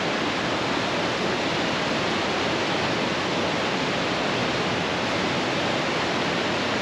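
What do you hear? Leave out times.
Whitewater of the Niagara River rapids above the American Falls rushing past: a loud, steady wash of water noise with no breaks.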